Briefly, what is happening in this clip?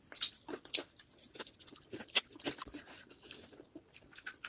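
A person eating close to the microphone: irregular wet chewing and mouth clicks, with occasional sharper crunches.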